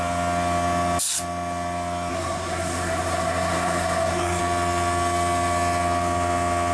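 Filter Queen Majestic vacuum's bare motor running, a steady many-toned hum that slowly grows louder, as its carbon brushes are being reseated. A short hiss cuts in about a second in.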